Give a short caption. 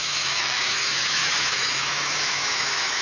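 Angle grinder running with its wheel against a rusty steel drive shaft, grinding the rust off: a steady hiss over the motor's hum.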